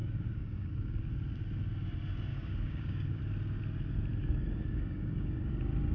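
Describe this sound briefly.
Motorcycle engine running while under way, heard through a bike-mounted camera's microphone with a heavy low wind rumble.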